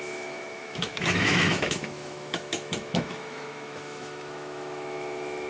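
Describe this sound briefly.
Stepper motor driven by an Allegro A4983 driver board, whining steadily with several tones at once as it turns and swings a bracket carrying a circuit board.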